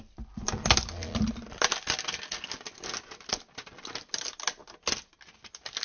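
A cardboard trading-card hanger box being torn open and handled: an irregular run of sharp clicks, crackles and rustles of paperboard and packaging.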